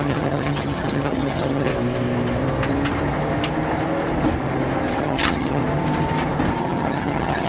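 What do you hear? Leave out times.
Mitsubishi Lancer Evolution rally car's turbocharged four-cylinder engine under hard acceleration on gravel, heard from inside the cabin.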